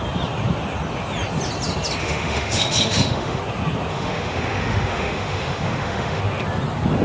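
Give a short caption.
Birds chirping outdoors.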